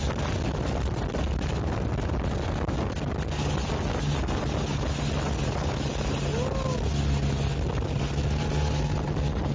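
Outrigger boat's engine running steadily under way, a constant low hum, with wind buffeting the microphone and water rushing past the hull.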